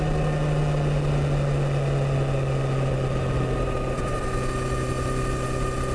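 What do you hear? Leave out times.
Kawasaki Z900RS's 948 cc inline-four on its stock full exhaust system, running steadily at highway cruising speed over a low rush of wind.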